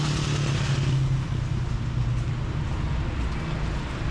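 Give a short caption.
Street traffic: a steady rumble of car engines and tyres.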